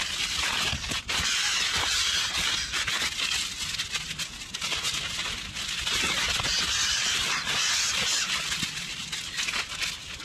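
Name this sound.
pump sack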